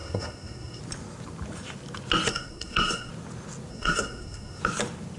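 Chef's knife slicing oyster mushrooms on a thick wooden chopping block: about five separate knocks of the blade meeting the wood, the loudest two near the middle.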